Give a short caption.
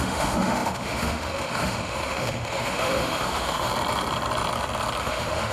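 Clockwork mechanism of an early-1900s Roullet-Decamps fur-covered automaton cat running steadily, its machine noise meant to simulate a cat's purring.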